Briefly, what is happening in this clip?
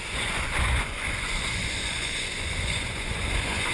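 Kiteboard skimming across the water, a steady rush of water and spray mixed with wind buffeting a chest-mounted action-camera microphone.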